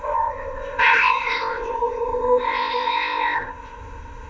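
A domestic cat's long, drawn-out warning yowl at another cat in a territorial standoff. The yowl starts quietly, swells sharply about a second in, holds a steady pitch for nearly three seconds and cuts off abruptly.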